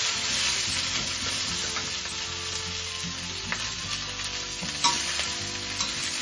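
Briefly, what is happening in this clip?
Cabbage sizzling as it is stir-fried in a steel wok over a gas flame, with scattered clicks of metal tongs against the wok.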